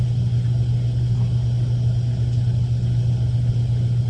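A steady low hum with a faint even hiss over it, unchanging throughout.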